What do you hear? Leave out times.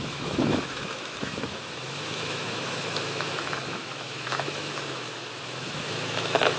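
Toyota Tacoma pickup's engine running at low speed as the truck crawls over a rocky trail, with its Toyo Open Country R/T tires crunching over gravel and rocks knocking and clicking underneath.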